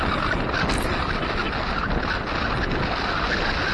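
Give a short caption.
Wind rushing over an action camera's microphone on a bicycle rolling along at about 21–24 mph, a steady loud rush.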